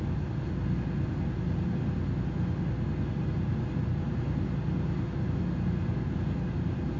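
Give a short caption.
Steady low mechanical rumble with a faint constant hum, unchanging throughout, typical of a ship's running machinery heard on board.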